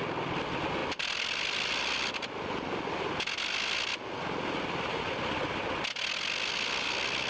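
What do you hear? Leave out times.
Fokker Dr.I triplane's 80 hp Le Rhône nine-cylinder rotary engine running.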